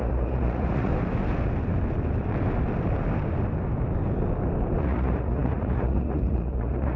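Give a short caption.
Wind buffeting the microphone: a loud, steady low rumble with no break.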